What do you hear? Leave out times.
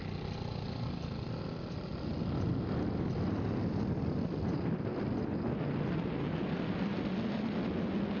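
Kymco People S 250 scooter's single-cylinder engine idling.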